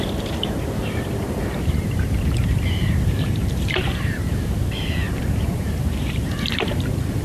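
A canoe being paddled on calm water, with a steady low rush of water and wind. Birds call at intervals, and there are two sharp knocks, about four seconds in and again near the end.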